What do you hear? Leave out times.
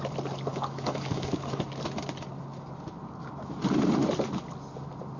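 Fantail pigeons bathing in a tub of water, splashing and flapping their wings.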